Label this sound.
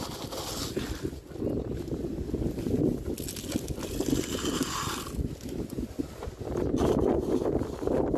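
wind and gravel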